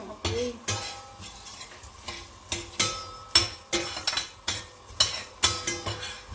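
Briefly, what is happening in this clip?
Metal spatula scraping and clicking against a metal frying pan in quick, irregular strokes as minced garlic is stirred in hot oil, with a sizzle beneath.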